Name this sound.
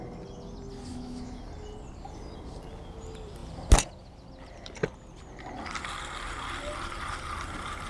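fishing reel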